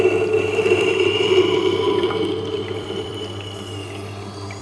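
Tormek T-8 wet grinder running, a knife edge grinding against its turning wet grindstone. There is a steady motor hum under it, and the grinding fades after about three seconds.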